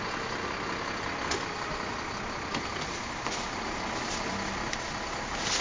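Large tour coach's diesel engine idling with a steady low rumble, with a few light clicks scattered over it.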